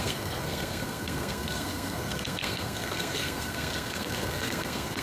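Loose gym chalk powder squeezed and crushed by hand in a tub: soft crunching with scattered small crackles, and a cluster of sharper crackles about two and a half seconds in.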